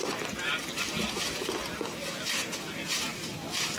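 Scattered paintball marker shots heard from across the field, a few sharp irregular pops, over faint voices from the crowd and players.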